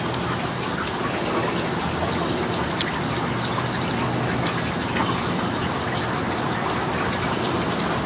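Steady, soft close-up noise of a Ragdoll cat being stroked right against the microphone, with a few faint clicks.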